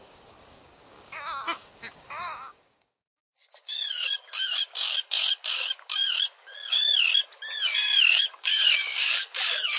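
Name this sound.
tern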